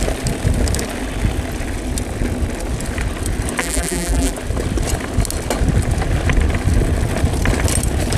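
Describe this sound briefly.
Mountain bike riding fast down a dirt trail.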